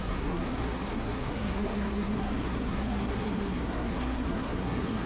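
Steady mechanical hum of a stationary MTR M-Train with its doors open, with a constant low tone under an even rushing noise.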